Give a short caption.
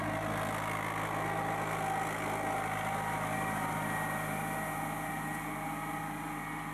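New Holland compact tractor's diesel engine running steadily as it pulls a harrow through arena sand.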